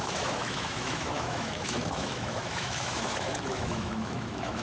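Water splashing from a swimmer's arm strokes and kicks in a swimming pool, an even wash with irregular sharper splashes.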